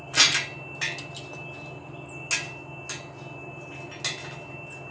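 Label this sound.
machine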